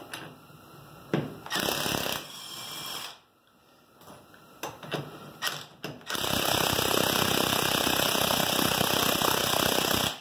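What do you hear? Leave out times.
Cordless impact wrench hammering on a truck wheel's lug nuts in several runs.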